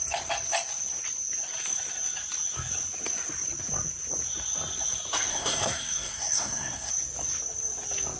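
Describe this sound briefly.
A steady high insect chorus, with scattered rustling and knocks from the goats, alpacas and emus crowding in to be hand-fed.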